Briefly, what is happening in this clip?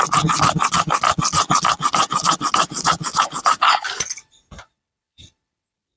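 Stone roller worked rapidly back and forth on a sil-batta grinding slab, scraping and crushing mustard seeds, garlic and chillies into masala paste.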